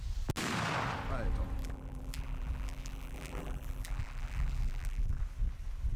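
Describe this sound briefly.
Tropic Exploder 4 P1 firecrackers, each with 4.5 g of net explosive mass, going off one after another with several sharp bangs, unusually loud for their class.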